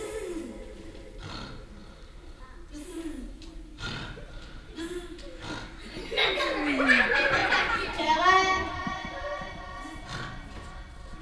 Düsseldorf, Tonhalle, sound performance for kids - düsseldorf, tonhalle, sound performance for kids
asecond example of the same performance for kids - here: he human sound piano
soundmap d - social ambiences and topographic field recordings
Düsseldorf, Germany, 10 February 2011, 15:47